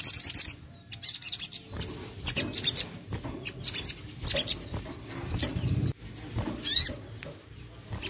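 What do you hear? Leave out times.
Little spiderhunter (sogon) calling.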